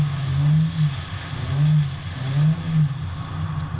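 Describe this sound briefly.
Supercharged Toyota 86's flat-four engine revving up and down in quick throttle changes.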